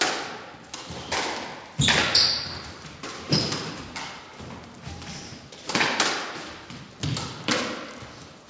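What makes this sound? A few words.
squash ball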